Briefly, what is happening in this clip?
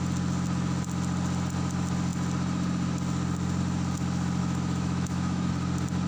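A machine's engine running steadily at one speed: an even, unchanging low drone.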